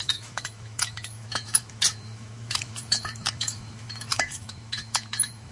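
Steel socket clinking and tapping on the valve stem seals and metal of a Ford 4.0 SOHC cylinder head as the seals are pushed down onto the valve guides by hand: a string of short, sharp metallic clicks at irregular spacing, over a steady low hum.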